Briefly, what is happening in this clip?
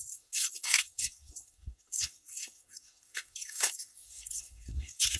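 Cats chewing crunchy round puffed snack balls.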